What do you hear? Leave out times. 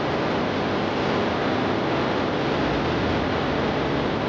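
Steady rushing hiss with no distinct sounds in it, even in level throughout.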